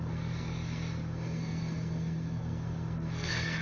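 Low steady electrical hum, with a faint breath near the end.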